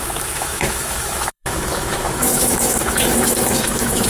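Pot of spaghetti in tomato sauce bubbling on the stove, with a sharp click a little under a second in. The sound cuts out briefly, then a louder steady watery rushing with small crackles takes over.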